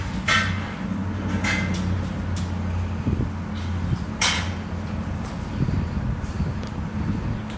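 A few short plastic clicks and knocks as a small speaker is pressed and worked into a tight-fitting car dashboard speaker opening, over a steady low hum.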